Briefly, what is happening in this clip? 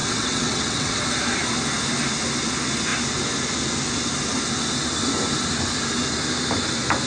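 Large wheeled band saw running steadily as planks are fed through it and ripped lengthwise: an even, high hiss, with a few faint knocks.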